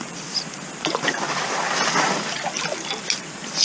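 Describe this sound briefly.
Kayak paddle strokes in calm river water: the double-bladed paddle's blades dipping and swishing through the water in uneven surges, with a couple of sharp clicks.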